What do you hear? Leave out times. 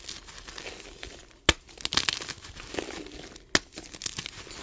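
Blocks of fresh gym chalk crushed and crumbled by hand over a bowl of loose chalk powder: dry, soft crunching broken by sharp crackles and snaps at irregular moments.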